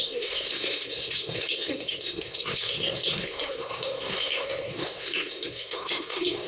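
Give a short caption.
Battered eggplant slices (baigan pakoda) deep-frying in hot oil in a kadhai: a steady sizzle with many small crackles and pops. A faint steady hum runs underneath.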